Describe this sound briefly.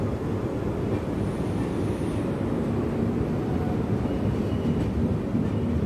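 LHB passenger coaches of a departing express rolling past along the platform: a steady, low rolling noise of wheels on rail.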